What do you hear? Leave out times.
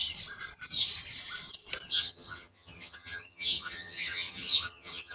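Small birds chirping and tweeting faintly, short high chirps repeating throughout, often in quick pairs.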